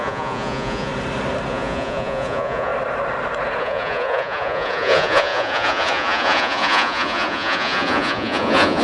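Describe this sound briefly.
Jet aircraft flying a display pass.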